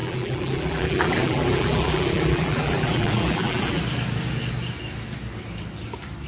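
A motor vehicle engine running, growing slightly louder and then fading after about five seconds.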